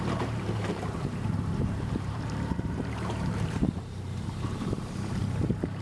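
A boat's motor running with a steady low hum, and wind buffeting the microphone.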